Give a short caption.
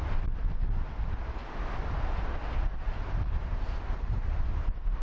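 Strong wind rumbling on the microphone over the drone of an approaching Airbus A380's four jet engines, with people talking at intervals.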